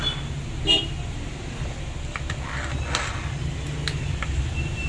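Hand tools clicking and tapping against a Makita HR2470 rotary hammer's chuck and housing as it is worked on: a handful of separate sharp clicks, the loudest about a second in, over a steady low hum.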